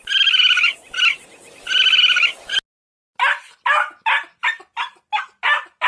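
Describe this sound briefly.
A run of animal calls in turn.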